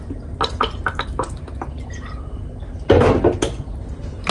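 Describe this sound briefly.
Clinks and knocks of utensils and bottles against a metal pan while fish is seasoned.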